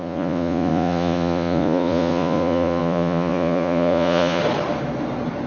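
1994 Toyota Celica engine heard from inside the cabin, its note rising steadily for about four seconds as the car pulls away under throttle, then dropping back as the throttle eases. The owner says this engine hesitates when given gas.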